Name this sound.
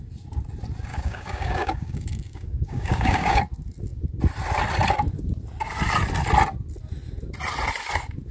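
trowel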